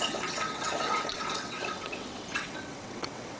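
Methoxide solution poured into a glass Erlenmeyer flask of oil, trickling and splashing for about two seconds, with a sharp glass clink partway through and a couple of light clicks afterwards.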